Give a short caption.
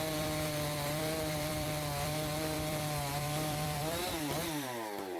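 Husqvarna 357XP 56 cc two-stroke chainsaw cutting through a log at full throttle.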